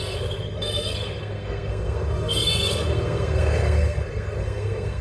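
Road traffic running close by, a vehicle's low rumble swelling about four seconds in. Two brief high-pitched sounds come about a second and two and a half seconds in.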